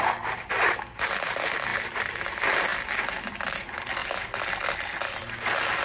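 Small pieces of broken glass tipped from a plate, sliding off and clinking onto a glass pane as a continuous rattle of many small clicks, louder from about half a second in.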